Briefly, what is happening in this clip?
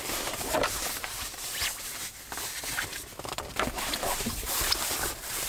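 Camping gear being handled and shifted around in a vehicle's cargo area: rustling, scraping and knocks as a flat panel is lifted and moved.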